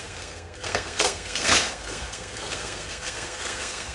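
Clear plastic wrapping crinkling and rustling as it is handled and pulled off a rod case, with a few sharper crackles in the first two seconds.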